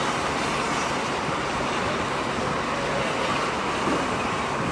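Steady rushing noise of a passenger train moving slowly alongside the platform, with no distinct engine note, horn or knocks.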